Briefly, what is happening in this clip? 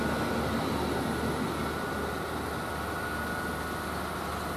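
Hydraulic loader crane working under load, its engine-driven pump running with a steady drone and a thin high whine as it lowers a heavy load.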